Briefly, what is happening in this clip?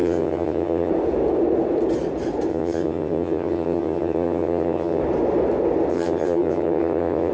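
Madrid Metro Line 10 train running between stations: a steady rumble of wheels and motors that slowly grows louder, with faint ticks here and there.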